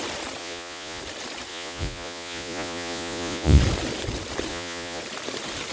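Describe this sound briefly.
Steady hiss of rain falling, with wind buffeting the microphone now and then.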